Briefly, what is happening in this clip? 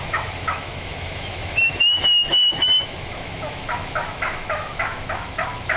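Wild turkey hen giving assembly yelps, the long run of yelps a hen uses to gather her poults.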